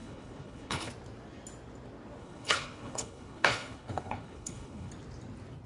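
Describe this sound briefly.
Sharp clicks and knocks of a small kitchen knife and a vegetable peeler against a wooden chopping board while vegetables are peeled and cut.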